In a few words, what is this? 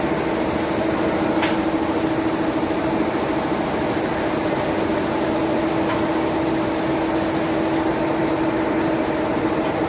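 bag making machine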